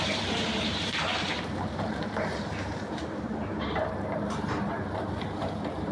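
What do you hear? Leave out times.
Egg sizzling in hot oil in a nonstick frying pan while a wooden spatula scrapes and knocks against the pan, breaking the egg up.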